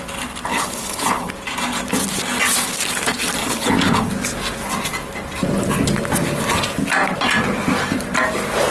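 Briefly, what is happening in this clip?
Hand tools working rusted iron heater parts: scattered metallic clicks, taps and scrapes from a screwdriver bit on a seized bolt and a pin punch on a corroded fitting.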